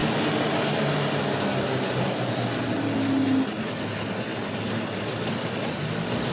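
Tyres hissing steadily on a wet, slushy road as an electric quadricycle rides along, heard from inside its plastic-panelled cabin, with a low steady hum underneath.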